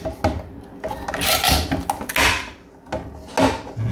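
Flexible spring-steel print sheet of a Prusa i3 MK3 3D printer being bent and handled to free a printed part, giving several sharp metallic clacks with scraping and rubbing between them.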